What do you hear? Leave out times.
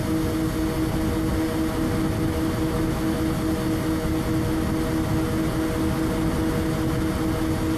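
Wind rushing over the onboard camera of a model FPV plane.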